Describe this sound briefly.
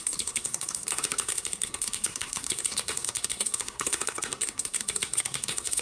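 Royal Kludge RK61 hot-swap mechanical keyboard with RK brown switches being typed on in a sound test.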